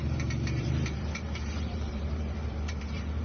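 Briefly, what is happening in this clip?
Flatbread frying on a flat steel griddle: sizzling and clicks of a metal spatula against the griddle over a steady low rumble.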